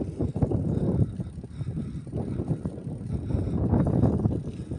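Wind buffeting the microphone of a handlebar-mounted camera, mixed with the rumble of a road bike rolling on a concrete road. It is a low, gusting rumble that swells and fades from moment to moment.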